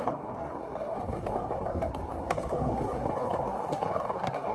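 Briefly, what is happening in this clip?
Skateboard wheels rolling steadily over a smooth stone-tiled floor, with a few sharp clicks now and then.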